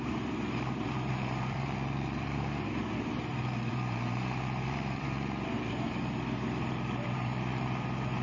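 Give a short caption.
Ford tractor's diesel engine running steadily and loudly as it tries to pull a loaded sugarcane trolley out.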